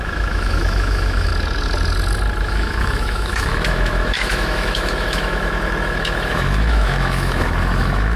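UAZ Patriot engine idling, then revving up and getting louder about six and a half seconds in as the tow strap goes taut to pull a stuck Patriot out of deep snow. A few sharp clicks come around the middle.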